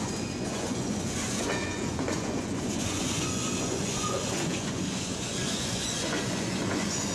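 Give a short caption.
Norfolk Southern freight train passing close by.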